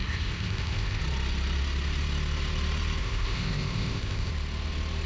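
Go-kart engine running steadily as the kart is driven round the track, heard from on board.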